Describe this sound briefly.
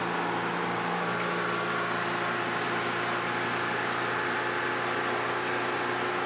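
Mercedes-Benz OM603 inline-six diesel with a Holset turbo running steadily as the boat cruises, its engine speed shifting slightly a few times.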